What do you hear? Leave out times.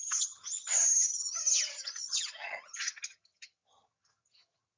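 Long-tailed macaque giving a run of high-pitched squealing cries whose pitch bends up and down.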